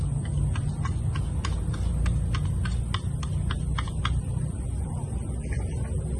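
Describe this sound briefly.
Chopsticks scraping and tapping against a bowl while satế chili paste is worked out onto frogs.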